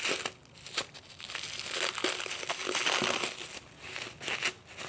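Plastic bubble wrap crinkling and rustling as it is pulled off a part by hand, in irregular crackles that are busiest around the middle.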